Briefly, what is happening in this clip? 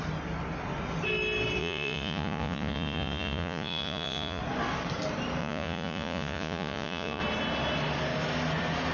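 Outdoor urban background: a steady low traffic rumble with a few short, faint horn-like tones.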